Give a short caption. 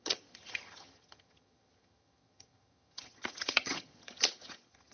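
Thick glossy slime being stretched, pressed and squished by hand, giving clusters of sharp crackling clicks with a few quiet pauses between.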